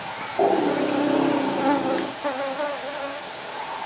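An insect buzzing close to the microphone. It comes in loud about half a second in, wavers in pitch as it moves, and fades away after about three seconds.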